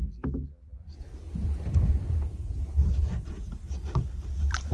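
Low wind rumble buffeting the microphone, growing stronger after about a second, with scattered knocks and rustles of handling as a small pike is lifted from the water into a kayak.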